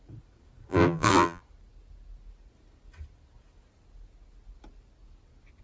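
Plastic cat flap swinging and clattering shut as a cat pushes through it: a short rattle about half a second in, then a sharper knock, followed by a few faint ticks.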